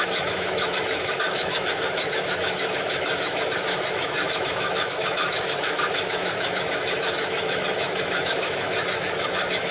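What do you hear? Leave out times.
An engine running steadily with a fast, even rhythm.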